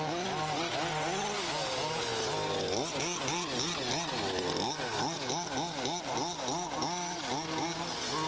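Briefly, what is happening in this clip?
Two-stroke petrol engines of 1/5-scale RC cars running and revving up and down, their high buzzing pitches rising and falling and overlapping as the cars accelerate and slow around the track.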